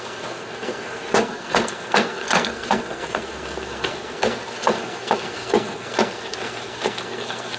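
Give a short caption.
Ground turkey and onion browning in a skillet with a steady sizzle.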